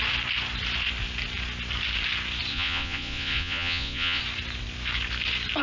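Scuffling of a staged fistfight in a dirt street: a string of short, irregular scrapes, shuffles and light hits, over a steady low hum in the old soundtrack.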